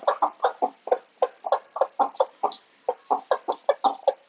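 Chickens clucking in a fast run of short clucks, about five a second, with a brief pause about three seconds in: excited clucking while eating a favourite treat.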